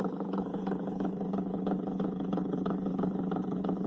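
Home-built magnet rig running: a Zhiguli car flywheel set on a washing-machine wheel spinning fast, driven by a small motor, giving a steady hum with a fast, even rattle.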